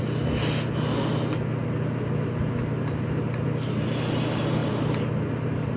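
Breathy hiss of a person taking a hit from a vape with a mesh tank and breathing out the vapor, heard as two hisses, about a second and a second and a half long, a few seconds apart over a steady low hum.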